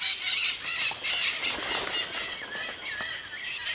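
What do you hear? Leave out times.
Many birds chirping and calling together in a dense chorus.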